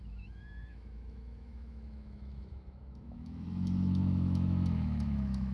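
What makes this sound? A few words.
car engine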